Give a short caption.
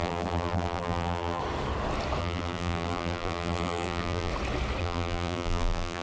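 Steady rushing of water flowing between the concrete blocks of a small dam, an even noise without rhythm.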